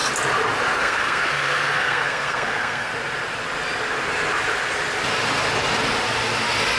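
Motor oil pouring from a quart bottle into the engine's oil filler neck: a steady rushing pour that grows a little louder near the end.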